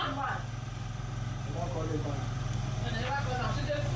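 A person speaking briefly at the start and again more faintly later, over a steady low hum.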